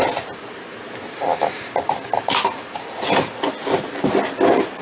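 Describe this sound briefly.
Cardboard rubbing and scraping as fingers work open the lid of a long cardboard bat box, in irregular short bursts.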